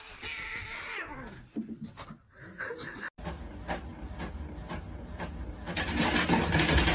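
A cat's drawn-out yowl, wavering in pitch. About three seconds in it gives way to the clicking and whirring of an inkjet printer running, much louder near the end.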